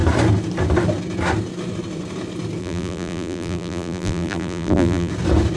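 Hand rubbing and tossing damp couscous grains in a wooden bowl, soft swishing strokes a few times in the first second and a half and twice near the end, with a faint steady hum underneath. The grains are being worked with olive oil, water and salt to keep them separate before steaming.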